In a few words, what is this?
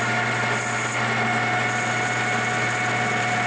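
metal lathe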